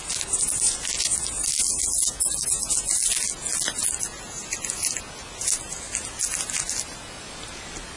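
Packaging being handled and opened by hand: irregular, crisp crackles and clicks that thin out and stop about six and a half seconds in.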